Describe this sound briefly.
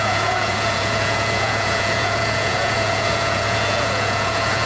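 Fire truck engine running steadily, a low hum under a high steady whine.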